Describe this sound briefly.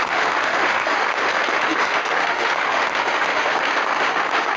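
A crowd applauding.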